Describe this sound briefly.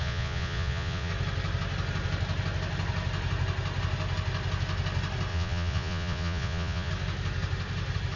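1999 Ford F-350 Super Duty's 7.3-litre Power Stroke V8 turbo-diesel idling steadily.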